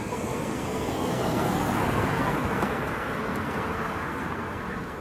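A minivan driving past close by: its tyre and engine noise swells to a peak about one and a half seconds in, then fades as it pulls away.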